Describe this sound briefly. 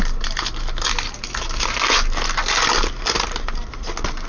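Trading-card packs and boxes being torn open and their wrappers crinkled: a continuous run of irregular ripping and crinkling noises.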